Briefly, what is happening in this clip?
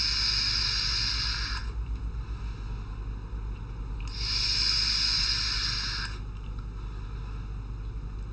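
Vaping on an EHPro Bachelor X single-coil rebuildable tank atomizer fired at 55 watts.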